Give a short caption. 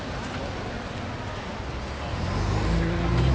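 Street traffic.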